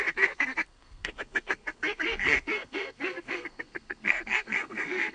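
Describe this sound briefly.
A large flock of wild waterfowl calling in flight: many birds calling at once in a dense, overlapping chorus, broken a few times by sudden short gaps.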